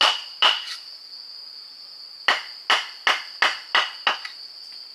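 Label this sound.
woodworking tools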